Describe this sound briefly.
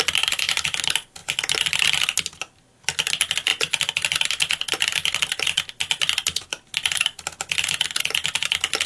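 Fast, steady typing on a Mont Cervin custom mechanical keyboard fitted with Cherry Wyse Black linear switches on a carbon fiber plate.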